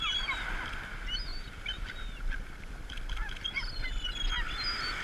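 A flock of gulls calling over one another in many short, overlapping cries, with a steady low rumble underneath.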